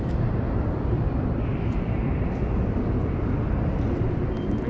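Steady low rumble and hiss of a railway station platform beside a parked electric train, with faint clicks over it.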